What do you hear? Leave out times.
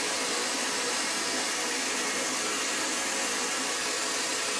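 Vapor blasting gun spraying a water-and-abrasive slurry driven by compressed air onto a cylinder head inside the blasting cabinet: a loud, steady hiss.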